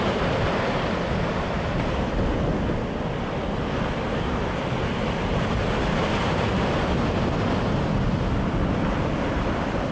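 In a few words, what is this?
surf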